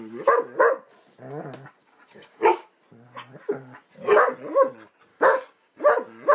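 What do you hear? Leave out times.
Dogs barking in short, repeated barks, often two or three in quick succession with brief pauses between.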